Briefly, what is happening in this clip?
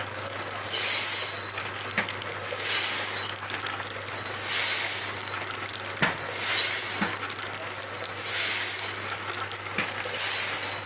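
Automatic tea packing machine running through its cycle.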